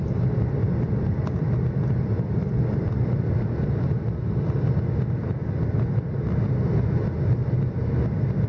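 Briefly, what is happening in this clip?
Steady rumble of engine and airflow noise inside a jet airliner cabin during descent toward landing.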